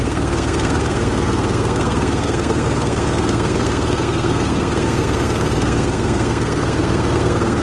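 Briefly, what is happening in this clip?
Quick H-140R mini rice combine harvester running steadily while it cuts and threshes standing rice, its engine holding a constant pitch and level.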